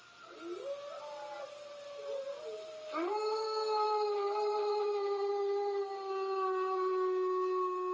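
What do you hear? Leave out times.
Recorded wolf howls played back on a computer: several overlapping rising, wavering howls.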